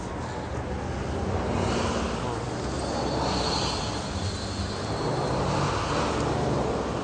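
Diesel engine of a rail vehicle running low and steady, with wind gusting over the microphone in swells.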